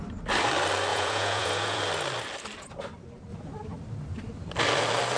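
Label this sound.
jigsaw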